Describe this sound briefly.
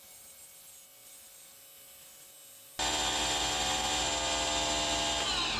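Wood lathe running with a steady hum as a pen blank is worked.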